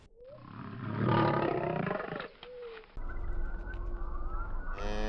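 African elephant calls in several short recordings spliced back to back, changing abruptly about three and five seconds in; the last is a pitched call held for about a second.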